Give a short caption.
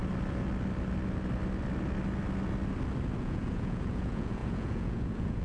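Kawasaki Ninja 650 parallel-twin engine running at steady road speed under loud wind rush on the helmet-chin microphone.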